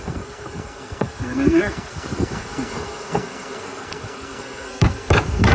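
A honeybee swarm buzzing round an open hive, one bee's buzz wavering past the microphone early on. About four and a half seconds in, a quick series of about five sharp knocks as the container of bees is banged down on the hive box to shake the swarm out.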